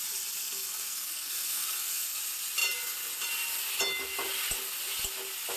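Onion and ginger-garlic masala, with chopped tomatoes just added, sizzling steadily in hot oil in a pan. A spatula stirs through it, scraping the pan a few times.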